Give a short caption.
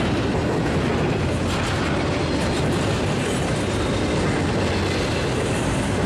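Empty intermodal well cars of a freight train rolling past: a steady rumble and clatter of steel wheels on rail. High-pitched wheel squeals come in now and then.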